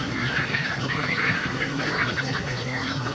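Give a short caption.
Dawn chorus in spring wetland: many songbirds singing at once in dense, overlapping chirps and trills, with waterfowl such as geese and ducks calling among them.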